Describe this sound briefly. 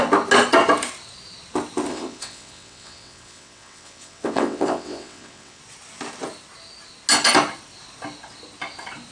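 A hex key clicking and scraping in bolt heads while roller dies and a steel pin are fitted to a manual pipe bender. The metal clinks and taps come irregularly, some in quick clusters.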